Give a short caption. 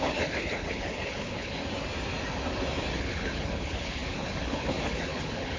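Freight cars (tank cars and hoppers) of a long train rolling past close by, their steel wheels running on the rails in a steady, loud low rumble that does not let up.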